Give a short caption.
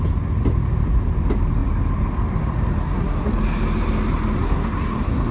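Greater Anglia passenger trains moving through station platforms.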